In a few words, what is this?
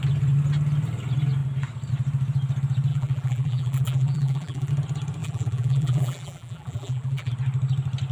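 chicken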